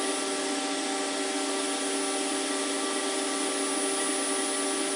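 Surface grinder running with its wheel spinning and table traversing, heard sped up five times: a steady, raised-pitch hum with several held tones over hiss. The wheel is not yet cutting.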